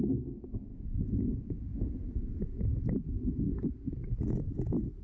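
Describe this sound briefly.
Muffled underwater sound of a shallow rocky stream, picked up through a submerged camera's housing: a steady low rumble of flowing water with scattered ticks and knocks.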